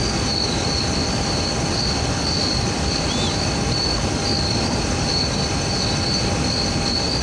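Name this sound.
insects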